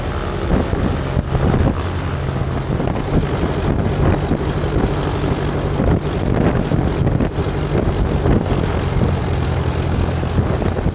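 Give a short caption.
Light single-engine propeller airplane's piston engine running at low taxi power: a steady, even drone with the beat of the propeller.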